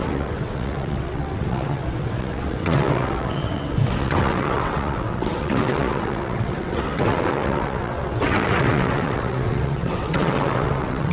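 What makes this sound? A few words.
squash ball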